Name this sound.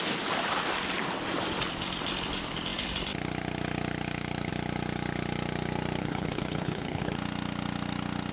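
water pump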